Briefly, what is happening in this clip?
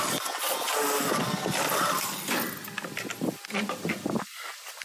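Hollow-chisel mortiser cutting square mortises in a wooden board: the motor runs while the chisel plunges into the wood in repeated strokes.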